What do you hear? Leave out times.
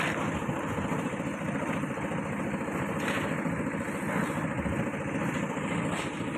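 A construction site: an engine runs steadily.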